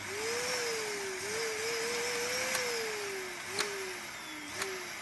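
Numatic Henry cylinder vacuum cleaner's motor starting up with a rising whine and running, then slowly dropping in pitch. From about three and a half seconds in, sharp clicks come from the rocker switch, each with a brief lift in the motor's pitch. The switch is faulty and does not stay in the on position.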